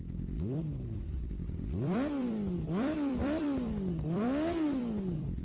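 Motorcycle engine revved loudly, about five blips of the throttle, each rising then falling back in pitch.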